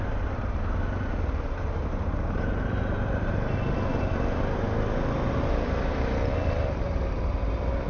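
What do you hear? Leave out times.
Bajaj CT 125X's single-cylinder engine running at low speed in stop-and-go traffic, a steady low rumble with road noise.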